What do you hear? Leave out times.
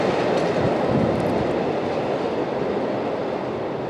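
Freight train of flat wagons rolling past, with a steady rumble and clatter of wheels on the rails.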